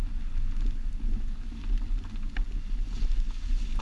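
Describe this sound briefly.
Jeep driving, heard from a GoPro on the driver-side mirror: a loud, steady low rumble of wind buffeting the microphone over engine and tyre noise.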